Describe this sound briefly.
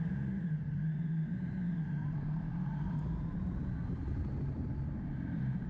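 Motorcycle engine running steadily at low riding speed, with only slight rises and falls in its pitch.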